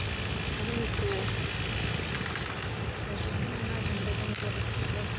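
Wind buffeting an outdoor microphone as a continuous low rumble, with a single sharp click about four seconds in.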